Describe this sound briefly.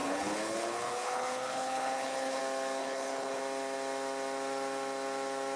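Two-stroke engine of a Homelite-built GreenMachine backpack leaf blower, repaired and running.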